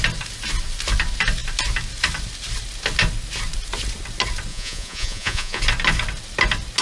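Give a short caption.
Wooden spatula stirring and scraping food in a frying pan on a camp stove, with light sizzling.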